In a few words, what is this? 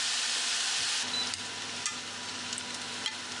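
frying pan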